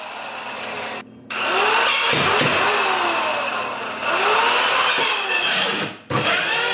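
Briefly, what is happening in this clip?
Performax 4-1/2-inch compact circular saw, a 5.8-amp corded electric saw, cutting through old plywood flooring, its motor pitch sagging and recovering as the blade loads.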